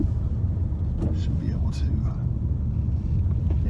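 Car driving slowly, heard from inside the cabin: a steady low rumble of engine and road noise.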